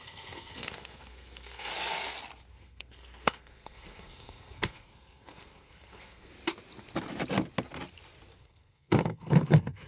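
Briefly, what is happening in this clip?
Handling noise from a plastic feed tote and water jugs.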